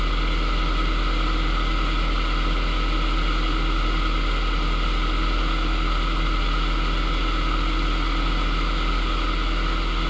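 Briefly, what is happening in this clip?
Narrowboat's inboard diesel engine running steadily under way, an even, unchanging low drone.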